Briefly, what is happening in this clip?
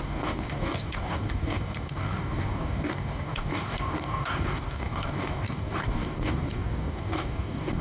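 Close-up chewing and crunching of raw vegetables and grilled crab prahok, heard as a steady run of short wet mouth clicks and smacks.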